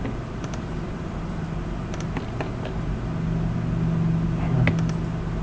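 A few faint computer mouse clicks over a steady low hum of room tone, with the clearest click about four and a half seconds in.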